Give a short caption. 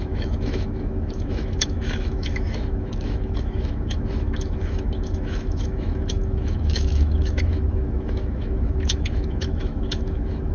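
A ball of dried clay crunching and crumbling as it is crushed by hand, with scattered crackles and a few sharp cracks.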